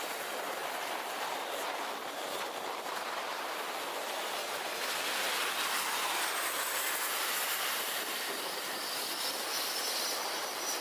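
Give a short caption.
Jet airliner engines running on a runway.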